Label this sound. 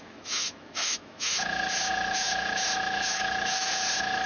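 airbrush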